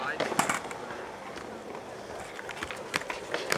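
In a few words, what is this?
skateboard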